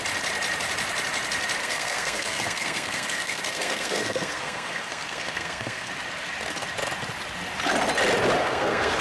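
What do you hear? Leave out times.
5-inch gauge live-steam model of an LNER A4 locomotive running on a raised track with its riding car, a steady running noise of engine and wheels heard from on board.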